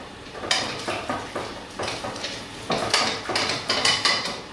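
Wire whisk beating thick choux pastry dough in a stainless steel saucepan, the wires scraping and clinking against the pan in uneven strokes, two or three a second. The egg is being beaten into the paste.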